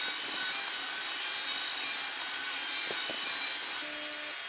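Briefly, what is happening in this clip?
3D printer printing with continuous helical head motion: its stepper motors whine in a steady, wavering mix of high tones over cooling-fan hiss.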